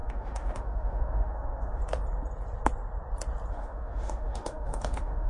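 Slow, careful footsteps on the forest floor, with irregular sharp cracks and clicks from twigs and debris underfoot, over a steady rush of background noise.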